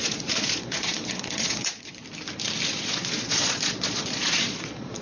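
Incense package being handled and opened: packaging crinkling and rustling in bunches, with one sharp click a little under two seconds in.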